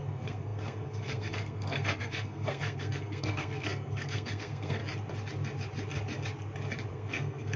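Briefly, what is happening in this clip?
Pestle grinding bird's-eye chillies, salt, sugar and shrimp paste in a small cobek mortar.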